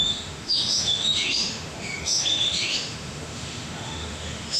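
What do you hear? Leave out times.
Oriental magpie-robin singing.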